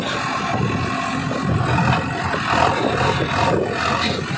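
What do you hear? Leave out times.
JCB 3DX backhoe loader digging with its rear backhoe: the diesel engine runs under hydraulic load while the bucket scrapes and crunches through dry, lumpy soil, in repeated scraping strokes.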